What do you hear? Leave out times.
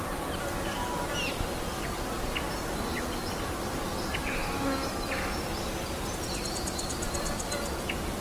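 Night-meadow insect soundscape.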